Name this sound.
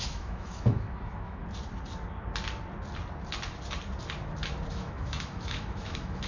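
seasoning dispenser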